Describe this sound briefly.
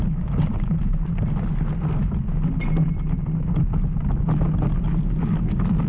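Wind buffeting on the microphone of a moving electric scooter: a steady, heavy low rumble.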